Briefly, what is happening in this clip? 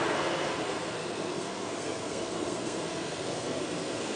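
Ocean surf.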